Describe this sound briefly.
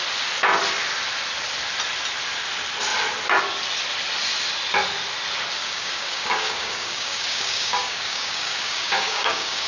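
Pieces of steak sizzling in teriyaki sauce on a Blackstone flat-top griddle, a steady frying hiss.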